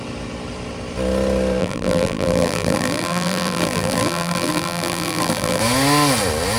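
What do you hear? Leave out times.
Gasoline chainsaw running hard.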